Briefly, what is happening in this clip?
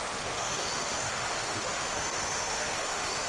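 Steady rush of river water.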